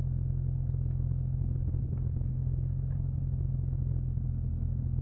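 Car engine idling steadily, heard from inside the cabin, with no revving.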